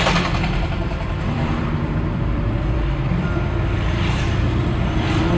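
Road and engine noise inside a moving car's cabin, a steady low rumble, with the swell of a lorry being overtaken close alongside.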